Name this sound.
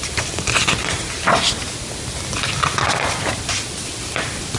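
page turning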